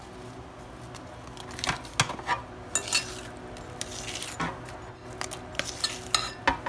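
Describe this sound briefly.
Utensils knocking and scraping in a glass bowl of glaze as small fried donut balls are stirred and coated.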